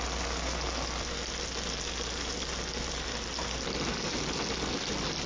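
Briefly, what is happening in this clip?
Spicy dakgalbi (chicken, rice cakes and vegetables in red chili sauce) sizzling steadily in a black pan.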